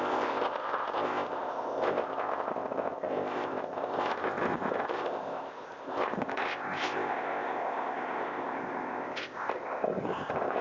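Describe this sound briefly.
Wind rushing over the camera's microphone as a paraglider flies.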